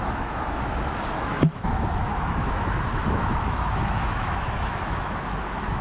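Steady wind noise on the microphone mixed with the rush of highway traffic, and a sharp click with a brief dropout a little under one and a half seconds in.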